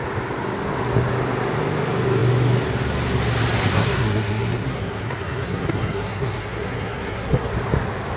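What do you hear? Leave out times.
A motor vehicle passes close by on the street.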